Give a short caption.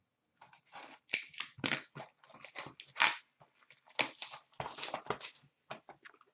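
A hockey card hobby box being opened and its foil card packs torn open.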